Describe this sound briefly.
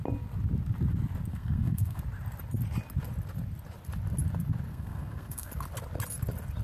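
Hooves of a ridden horse thudding on arena dirt in an uneven run of soft beats.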